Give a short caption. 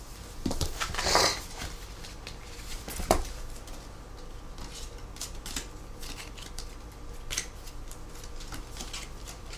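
Photocards being flipped through by hand: scattered light clicks and taps of card on card.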